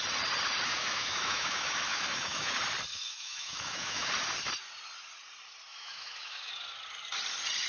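Handheld marble cutter fitted with a vitrified-tile blade cutting through a black granite strip, with a steady high grinding whine. The sound drops about four and a half seconds in and comes back up near the end.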